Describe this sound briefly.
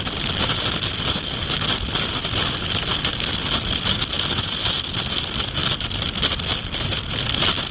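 Wind blowing hard over the microphone of a camera held out of a moving car's window, a steady loud rumble and hiss mixed with road noise.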